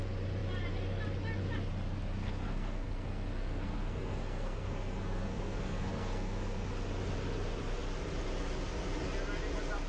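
Steady, loud drone of a skydiving jump plane's engine and propeller, heard from inside the cabin during the climb.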